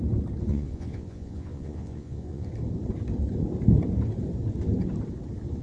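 Thunder rumbling continuously from a very active night thunderstorm, swelling to a louder rumble about three and a half seconds in, with rain ticking lightly over it.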